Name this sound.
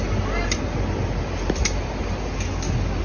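scissors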